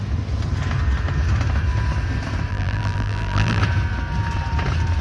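Stadler Citylink Class 399 tram-train running on mainline rails, heard from inside the driver's cab: a steady low rumble of wheels on track with a few sharp clicks and a thin high whine.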